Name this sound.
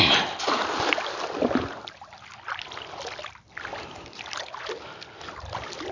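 water splash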